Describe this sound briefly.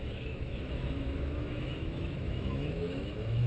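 Mazda MX-5 Cup car's four-cylinder engine idling while stationary, a steady low rumble.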